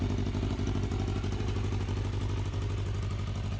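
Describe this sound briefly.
1991 Yamaha FZR600 Genesis's inline-four engine idling steadily.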